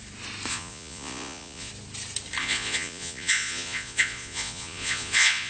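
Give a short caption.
A hand wrench clinking and scraping on the clutch release arm nut and linkage of a 1980 Suzuki RM125 as it is loosened, with irregular small metal clicks.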